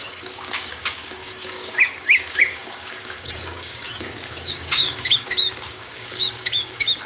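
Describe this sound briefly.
Several songbirds giving short whistled notes and chirps, with a few fast trills, over a steady sound of running water.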